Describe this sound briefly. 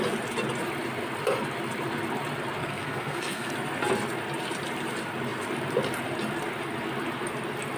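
Wooden spatula knocking and scraping against a steel bowl and the metal pot of an electric cooker as chopped green chillies are tipped in and stirred through seeds in oil.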